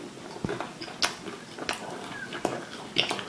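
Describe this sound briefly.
Chewing a mouthful of Cadbury Picnic chocolate bar, made of peanuts, caramel, wafer and rice crisps: faint, irregular crunches, about a dozen, as the crisp wafer and peanuts break between the teeth.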